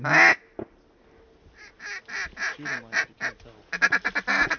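Hunter's duck call blown in a series of quacks. It starts with one loud quack, then quacks about four a second, and near the end a fast chatter of about ten notes a second: a feeding chuckle.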